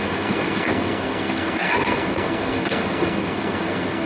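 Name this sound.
clicks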